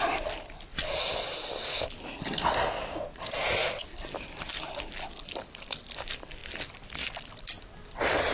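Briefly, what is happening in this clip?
Close-miked chewing of a mouthful of rice and buffalo meat curry, with irregular wet mouth clicks and smacks, and fingers mixing rice on a steel plate.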